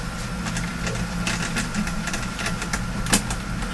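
Scattered small clicks and taps of hands fitting a screw and parts onto a monitor's metal chassis and main-board shield.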